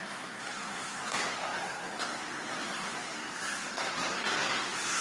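Hockey skates scraping across the ice, with a sharp crack about a second in and a few fainter knocks later.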